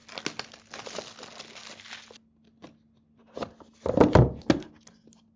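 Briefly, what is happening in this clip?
Shrink-wrap being slit, torn and peeled off a smartphone box.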